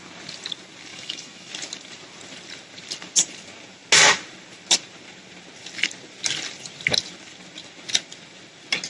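Kitchen handling sounds as handfuls of coriander and mint leaves go into the chicken marinade: scattered light clicks and soft wet rustles, with one sharper knock a little under four seconds in.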